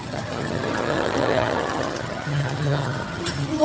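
A man's voice over a stage microphone: a few low hummed tones in the second half, then a sliding vocal tone that falls in pitch near the end.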